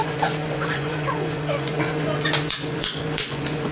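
Three sharp hammer blows on a hand chisel held against red-hot steel on an anvil, about a third of a second apart, in the second half, over a steady low hum.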